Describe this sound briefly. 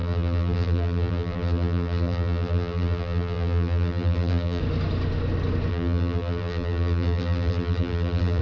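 John Deere tractor's diesel engine running at steady working revs while it pulls a PTO-driven rotary straw rake, heard from inside the cab.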